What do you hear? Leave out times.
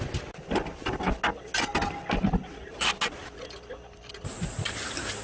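Steel knife blade handled with gloved hands at a metal bench: a quick, irregular run of knocks, clicks and scrapes.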